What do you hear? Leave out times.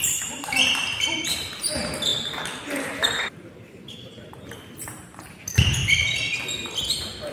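Table tennis play in a large sports hall: the ball clicks off rackets and table in several rallies separated by short pauses, with voices of players and spectators.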